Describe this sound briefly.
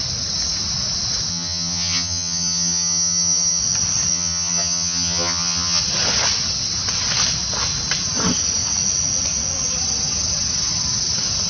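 Steady high-pitched chorus of insects.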